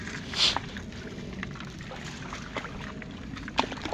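Shallow water sloshing and splashing as someone moves through it, with a short splash about half a second in, a sharp knock near four seconds and a longer slosh just after.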